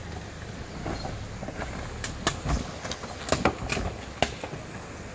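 Nissan Pathfinder R51 4x4 crawling over rocks: a low, steady engine rumble with a run of sharp knocks and clicks about halfway through as the tyres and underbody meet the stones.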